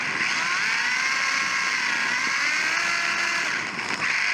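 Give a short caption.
Electric motor and gears of a Sakura D4 1/10 RC drift car whining from on board, the pitch rising and falling again and again as the throttle is worked through the drifts.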